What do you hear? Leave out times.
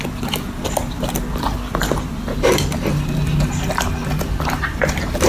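A large mastiff-type dog eating vegetables and tomato from a plate: irregular wet chewing, smacking and licking sounds with occasional crunches, over a steady low hum.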